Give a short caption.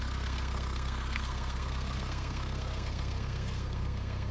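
1935 JI Case Model CC tractor's 4.3-litre four-cylinder petrol engine idling steadily.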